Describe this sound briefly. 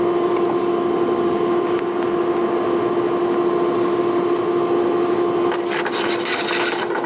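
The forge's air blower hums steadily at one pitch under a burning coal fire.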